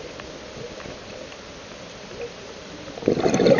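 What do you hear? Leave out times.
Underwater sound through a diving camera's housing: a low, muffled rush of water movement.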